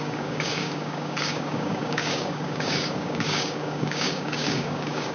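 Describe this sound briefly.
Toy RC stunt car with mecanum roller wheels spinning in place on a tabletop.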